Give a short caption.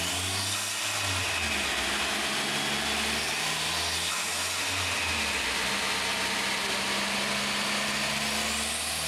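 Turbocharged 2.2 L Ecotec four-cylinder of a Pontiac Sunfire GT running on a chassis dyno. The revs rise and fall a few times.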